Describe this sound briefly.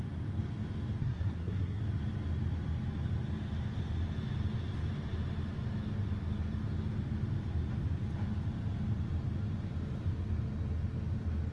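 Terex RH170 front shovel's twin engines running steadily, heard from inside the operator's cab.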